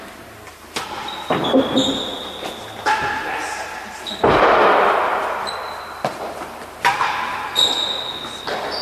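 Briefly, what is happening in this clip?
Real tennis rally.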